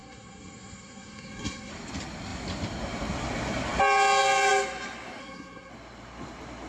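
Small yellow rail maintenance car passing close by on the track, its wheel rumble rising as it approaches, with a few clicks from the rails. About four seconds in, as it goes by, it sounds a short horn blast of several tones lasting under a second, the loudest part, then its running fades as it moves away.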